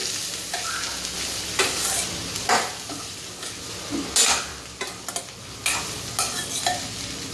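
Steel spoon stirring chopped long beans in a stainless-steel kadhai, scraping and clinking against the pan at irregular moments, the loudest about halfway through. Under it runs a steady sizzle of the beans frying in hot oil with cumin.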